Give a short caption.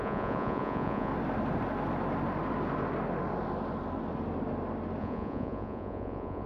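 Wheat thresher running steadily under load: a continuous engine hum beneath the broad rushing noise of the threshing machine.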